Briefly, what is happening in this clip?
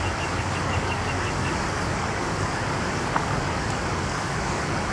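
Steady outdoor background noise, an even hiss with a low rumble underneath.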